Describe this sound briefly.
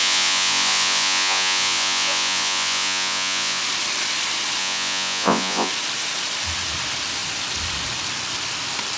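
Sliced mushrooms sizzling on a hot, oiled electric griddle plate at 365°F, starting abruptly as they hit the surface and slowly fading.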